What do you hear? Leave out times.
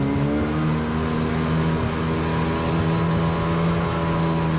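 Jet ski engine running under way over a rush of water and wind.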